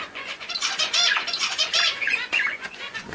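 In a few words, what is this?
budgerigar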